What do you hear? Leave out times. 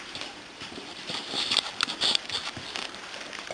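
A litter of puppies feeding together from a metal bowl: a scatter of small clicks, laps and rustles.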